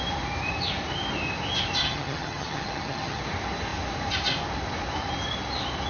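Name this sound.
bird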